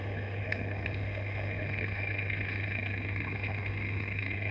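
A steady low hum under an even background hiss, with a faint high chirring that grows slightly stronger near the end.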